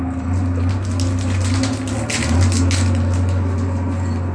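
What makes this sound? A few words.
biscuit eating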